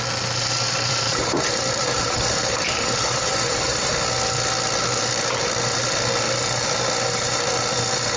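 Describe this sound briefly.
Vacuum pump running steadily with an even mechanical hum while it evacuates a refrigeration system to below 300 microns, with a few brief knocks.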